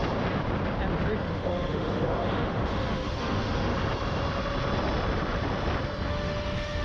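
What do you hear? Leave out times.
Electric motor of a Talaria XXX electric dirt bike whining under full throttle.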